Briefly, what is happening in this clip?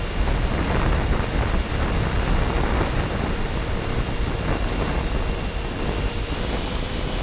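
Twin 70 mm electric ducted fans of a radio-controlled F-22 jet whining steadily in flight, heard from a camera on board, over a heavy rush of wind on the microphone.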